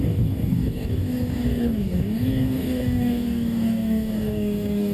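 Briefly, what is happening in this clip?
BMW S 1000 RR's inline-four engine running at speed on track, its pitch climbing as the bike accelerates and sinking as it slows.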